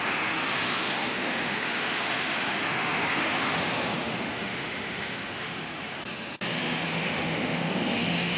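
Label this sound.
floodwater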